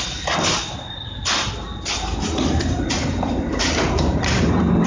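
Cardboard box flaps being pulled open and handled, a series of short scrapes and rustles.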